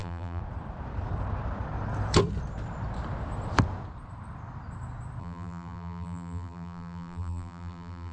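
Compound bow shots at a target: three sharp snaps of arrows being loosed and striking. The first is faint, the loudest comes about two and a half seconds in, and another follows about a second and a half later.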